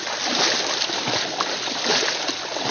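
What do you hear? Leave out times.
A cow wading through shallow floodwater, its hooves splashing in a dense, irregular run, with the splashing steps of the person following close behind.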